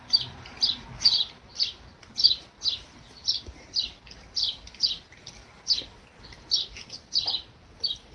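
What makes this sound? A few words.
bird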